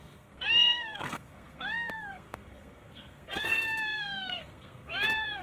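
Calico kitten meowing four times, high thin meows that rise and fall in pitch, the third one the longest.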